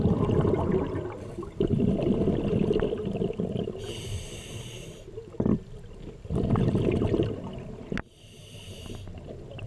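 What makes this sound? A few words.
scuba regulator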